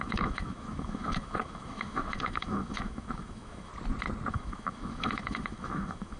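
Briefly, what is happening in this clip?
Fly reel's ratchet clicking in short quick runs as line is worked on and off the spool while playing a fish, over the steady rush of river water.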